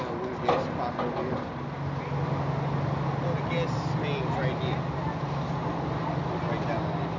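City street noise with a vehicle engine idling in a low steady hum from about one and a half seconds in, under faint background voices, with a sharp knock about half a second in.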